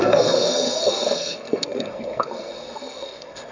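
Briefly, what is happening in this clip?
Scuba diver breathing through a regulator.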